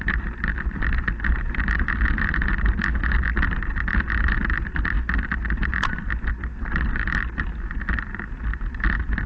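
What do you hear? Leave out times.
Wind rushing over the microphone of a camera moving along a rough stony dirt track, with a constant low rumble and many sharp rattles and crunches from riding over the stones.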